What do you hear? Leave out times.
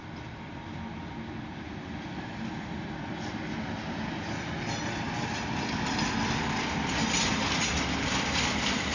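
Electric-locomotive-hauled passenger train arriving and passing close by. Its rumble builds.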